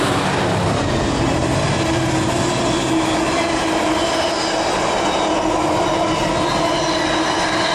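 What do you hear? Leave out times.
Container freight train running through at speed.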